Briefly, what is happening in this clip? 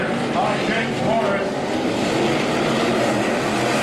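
A pack of dirt-track Sport Mod race cars running together. Their V8 engines make a continuous loud drone, the pitch dipping and rising as the cars lap the oval.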